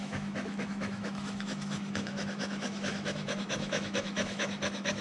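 A nursing black Labrador bitch with mastitis panting quickly and evenly, the breaths growing more distinct about two seconds in, over a steady low hum.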